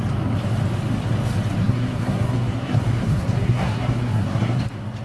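Steady mechanical hum with a hiss over it and a few faint ticks. The level drops about four and a half seconds in.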